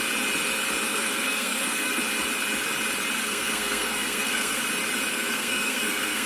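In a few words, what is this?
stand mixer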